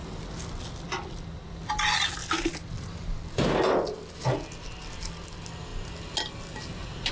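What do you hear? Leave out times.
Bowls, pots and utensils clattering as food is dished up: a series of clinks and knocks.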